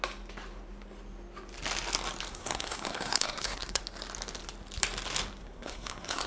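Silver anti-static shielding bag crinkling and crackling as it is handled and opened by hand to pull out a graphics card. It starts softly and becomes a dense crinkling about one and a half seconds in.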